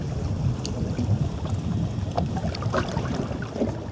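Wind buffeting the microphone over small waves lapping against shoreline rocks: a steady low rumble with scattered light splashes and clicks of water.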